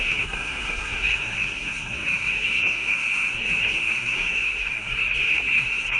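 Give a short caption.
Kiteboard riding across choppy water: a steady rush of water and wind with a strong high-pitched hiss, swelling and easing in loudness.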